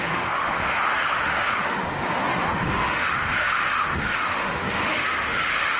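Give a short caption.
Fast passenger train passing close by: a loud, steady rush of wheels on rail and displaced air that swells and fades as the coaches go past.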